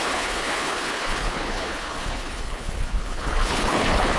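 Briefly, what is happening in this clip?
Small ocean waves breaking and washing up a sandy beach.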